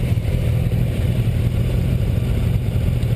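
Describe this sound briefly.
Sportbike engines idling together in a steady low rumble.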